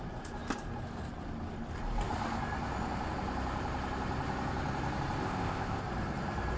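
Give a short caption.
Scania OmniLink CL94UB city bus running, with a steady engine note and road noise.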